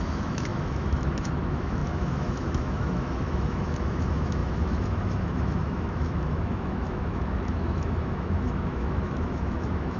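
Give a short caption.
A steady low background rumble with scattered faint light ticks over it.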